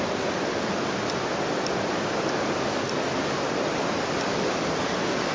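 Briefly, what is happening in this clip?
Waterfall's white water rushing steadily.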